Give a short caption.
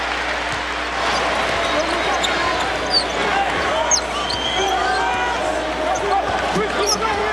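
A basketball being dribbled on a hardwood court against the steady noise of a packed arena crowd, with a voice talking over it.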